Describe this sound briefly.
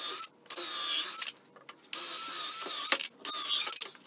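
Porter-Cable cordless drill drilling pilot holes down through a wooden shelf board, sped up fourfold so its motor whine is high-pitched.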